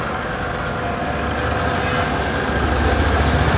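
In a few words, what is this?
planetary mixer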